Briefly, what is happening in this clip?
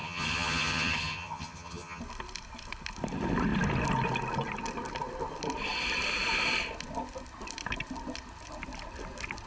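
A scuba diver breathing through a regulator, heard through an underwater camera housing. A hissing inhale alternates with a bubbling, rumbling exhale, about five breaths at a slow, even pace.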